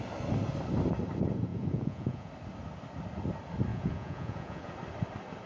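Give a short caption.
Freight train of tank wagons hauled by a Siemens Vectron electric locomotive (class 1293) passing through.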